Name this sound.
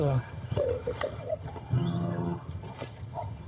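grill basket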